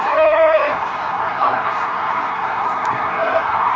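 A man shouting a drawn-out military drill command: one long held call about half a second in, then a shorter call about three seconds in, as a line of reenactors brings their muskets to the shoulder.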